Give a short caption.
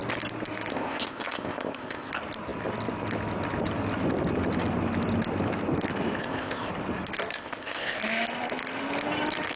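Wind buffeting the microphone with rattling and tyre noise from a small vehicle riding along a paved street, with many short clicks from the mount.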